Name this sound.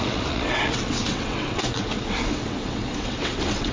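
camera handling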